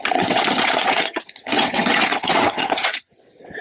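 Hard objects scraping and clattering as they are handled, in two spells of about a second and a second and a half, with a short gap between.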